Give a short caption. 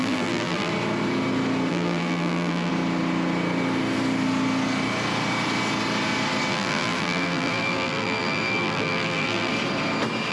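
An engine running steadily at an even level, with a constant high tone over it; it is the machine being used to move the oak logs.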